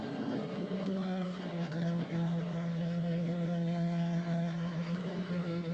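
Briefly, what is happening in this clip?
Lamborghini Aventador SV's V12 engine on its first start after a clutch replacement. A few clicks.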